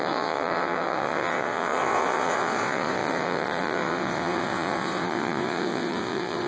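A pack of dirt-track race cars racing flat out around the oval, their engines merging into one loud, steady din.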